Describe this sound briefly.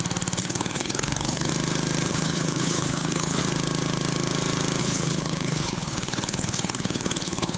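Homemade garden tractor's 6.5 hp small engine running hard while the tractor pushes wet snow with a front blade.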